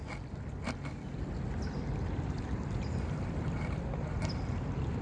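Steady low wind rumble on the microphone, with a few faint clicks.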